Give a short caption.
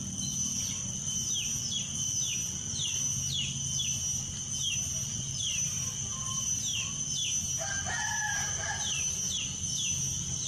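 Outdoor countryside ambience.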